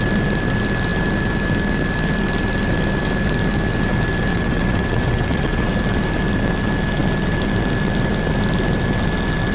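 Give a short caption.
Helicopter in flight, heard from on board: a steady engine and rotor drone with a thin, steady high whine over it.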